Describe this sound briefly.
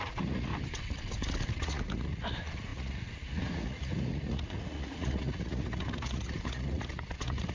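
Downhill mountain bike riding fast down a trail, heard from a helmet-mounted camera: steady wind rumble on the microphone, with tyres crunching over dirt and a constant scatter of clatters and knocks as the bike rattles over wooden boards and rocks.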